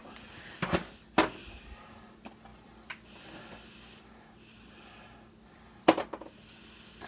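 Plastic spice shakers being shaken over a plastic mixing bowl: soft patches of hiss from the shaking, with a few sharp clicks and knocks of the shakers being handled, the loudest about five and a half seconds in.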